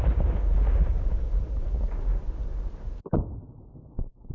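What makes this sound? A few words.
explosion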